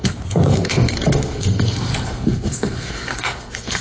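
Irregular clicks and taps as a Shiba Inu is tugged on its leash over an elevator's metal door track, its claws on the floor and the leash and harness hardware clinking, with a few heavier thumps in the first second or so.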